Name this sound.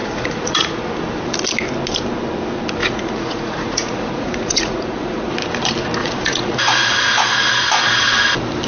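egg cracking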